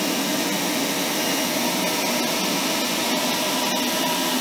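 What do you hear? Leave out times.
Electric pressure washer running steadily, rated 1,800 PSI but working at about 1,100, feeding a stainless steel surface cleaner pushed over concrete: a steady motor-and-pump hum under a hiss of water spraying inside the cleaner's hood. The owner thinks this pressure is not enough for the surface cleaner.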